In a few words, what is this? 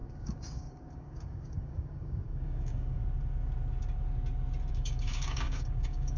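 chain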